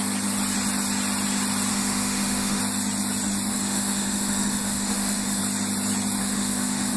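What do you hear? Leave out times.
Production-line machinery running with a steady mechanical hum over a wide hiss.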